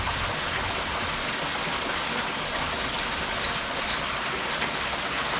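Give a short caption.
A steady, even rushing noise throughout, with a few faint taps from a knife cutting squid on a plastic cutting board.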